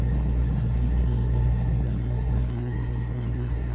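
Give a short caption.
Steady electrical mains hum, deep and unchanging, with no other sound.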